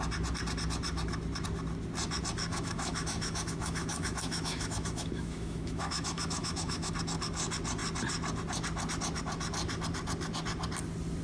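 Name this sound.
scratch-off ticket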